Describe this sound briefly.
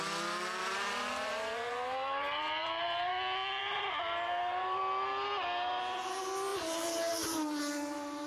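Foggy Petronas FP1 racing motorcycle's three-cylinder engine running hard on track.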